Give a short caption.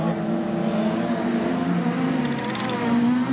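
Autocross race car engines revving hard on a dirt track, their pitch repeatedly rising and falling through gear changes as more than one car runs at once.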